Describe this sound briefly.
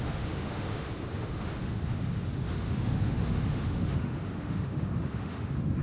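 Small inflatable boat running over open sea: wind buffets the microphone over the rush of water and the motor.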